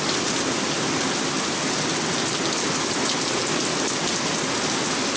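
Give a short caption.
Heavy rain falling in a steady downpour, an even hiss of drops hitting the surfaces.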